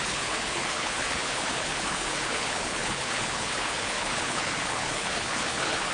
Centennial Fountain inside the Waterfall - A Cente41.88N-87.61W.waterfall
Recorded on Zoom H4N. Listening to the central waterfall inside the fountain.
IL, USA, 14 June 2017, ~19:00